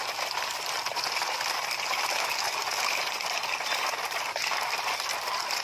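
Plastic toy dump trucks loaded with gravel being towed over a gravel track: their plastic wheels rolling and crunching on the stones, a steady gritty rattle with many small clicks.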